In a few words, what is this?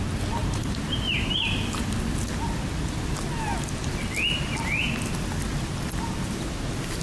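bird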